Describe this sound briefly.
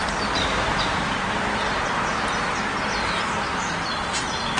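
Outdoor background ambience: a steady hiss with small birds chirping over and over in short high notes. A few sharp clicks stand out.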